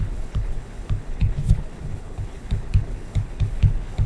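A stylus tapping and clicking on a tablet as letters are handwritten: a faint, irregular run of light taps, about three or four a second.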